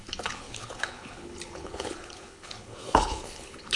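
People eating cup ramen: small wet chewing, slurping and sipping sounds as broth is drunk from paper cups. A sharp knock about three seconds in, as a cup is set on the table, and a louder breathy sound at the very end.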